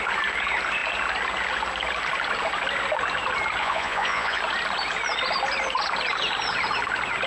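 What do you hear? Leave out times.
Shallow stream trickling steadily over a stony bed, a continuous rippling wash of running water.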